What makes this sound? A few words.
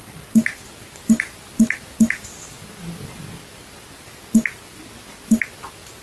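clicking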